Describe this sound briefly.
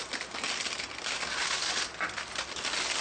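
Clear plastic packaging bag crinkling and rustling as it is handled and pulled off a glass pot lid: a dense, continuous run of crackles.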